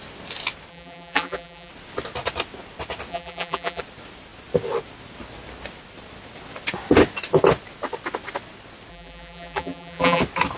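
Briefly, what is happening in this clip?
Scattered clicks, taps and light metallic clinks of small wooden and metal workshop parts being handled and fitted by hand, with a few sharper knocks.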